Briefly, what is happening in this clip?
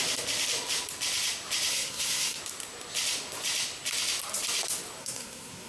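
Airsoft gunfire.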